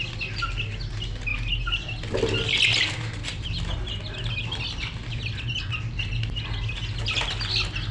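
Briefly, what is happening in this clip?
Poultry-yard background: many birds chirping rapidly, with chickens clucking and a steady low hum underneath.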